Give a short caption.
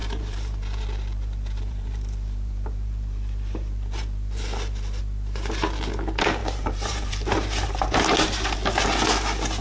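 A folded paper poster insert from a CD being handled and unfolded.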